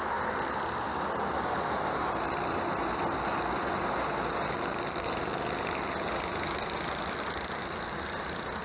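Go-karts running on the track, their engines blended into a steady drone that cuts in abruptly, swells a little and eases, then cuts off abruptly near the end.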